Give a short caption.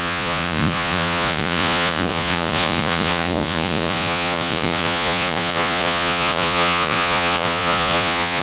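Swedish SJ E2 class 2-8-0 steam locomotive rolling slowly past with its coaches, steam hissing steadily from around its cylinders, with wheels running on the rails.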